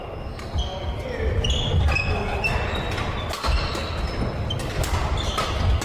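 Badminton doubles rally: sharp clicks of rackets striking the shuttlecock, short high squeaks of shoes on the court floor, and thuds of footsteps, echoing in a large sports hall.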